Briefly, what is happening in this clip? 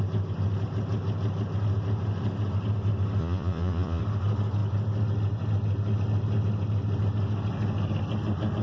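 Carbureted 1978 Chevy C10 350 small-block V8 idling steadily on a cold start.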